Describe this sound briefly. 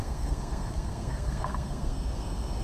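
A hooked largemouth-type bass splashing and thrashing at the water's surface beside a small boat.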